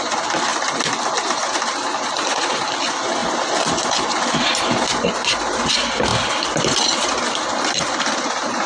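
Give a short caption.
Forks and spoons clinking and scraping against plates while eating, in irregular sharp clicks, over a steady background noise.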